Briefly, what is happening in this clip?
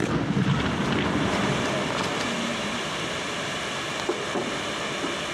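Fireworks going off.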